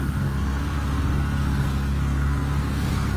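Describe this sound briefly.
Boat engine running steadily, a low even hum.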